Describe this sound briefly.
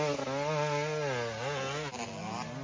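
Several off-road dirt bike engines revving hard at once, their pitch rising and falling in uneven surges as the riders fight for grip on a deep mud climb. The engines are under heavy load with the rear wheels spinning in the mud.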